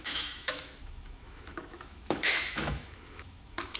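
Light clicks and short rustles of a pair of side cutters being handled and set onto the safety wire at the oil drain plug, with a few small sharp clicks near the end.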